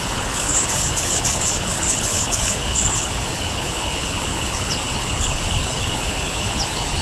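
Outdoor ambience: a steady, high-pitched insect-like drone, with a run of short, very high chirps between about a half and two and a half seconds in.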